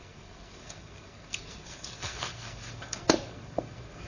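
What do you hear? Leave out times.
Kitchen knife slicing boiled beef fat on a plastic cutting board.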